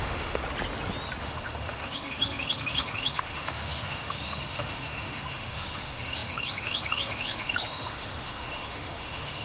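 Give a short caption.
Small birds singing in several bursts of quick, high chirping trills over a steady low rush of outdoor background noise.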